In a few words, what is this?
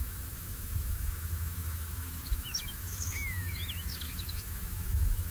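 whinchat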